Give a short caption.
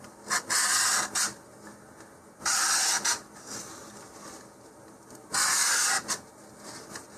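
100-grit sandpaper rubbed by hand across a spiral-wound paper rocket body tube, in four short bursts of strokes with pauses between. The tube's surface is being roughened so that glue will adhere to it.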